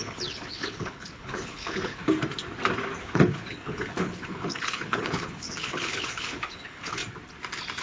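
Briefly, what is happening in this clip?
African elephant feeding in dry bush: irregular rustling, crackling and snapping of grass and twigs.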